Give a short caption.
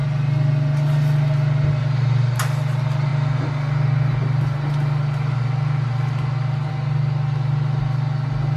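Light crackles, clicks and rustles of adhesive-tape backing being peeled and a plastic roof spoiler being pressed onto a car's rear window.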